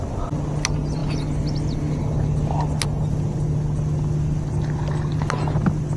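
A steady low motor hum starts under half a second in and runs on evenly, with three sharp clicks or knocks spaced a couple of seconds apart.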